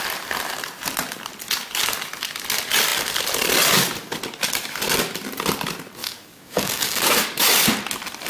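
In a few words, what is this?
wrapping paper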